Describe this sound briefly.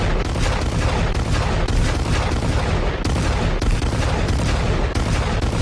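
A house blowing up after gasoline is lit.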